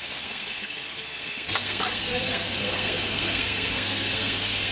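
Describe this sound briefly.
Factory noise of an automated motor assembly and test line.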